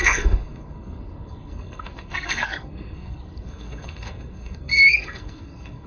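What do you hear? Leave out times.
Budgerigar bathing in a pet water fountain.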